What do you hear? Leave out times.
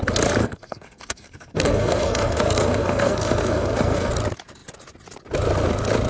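Electric sewing machine stitching a single straight line around the edge of a napkin-and-fabric envelope.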